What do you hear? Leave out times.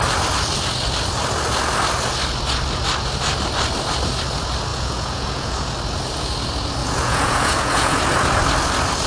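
Water spraying from a garden hose onto a soaked, soapy rug while a long-handled brush scrubs it.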